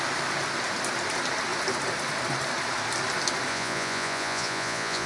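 Steady rain falling on the sea surface, an even hiss with scattered sharper drop ticks.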